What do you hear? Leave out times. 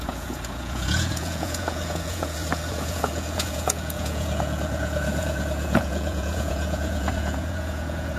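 Crawler tractor's engine running steadily as the tractor moves with its rotary tiller.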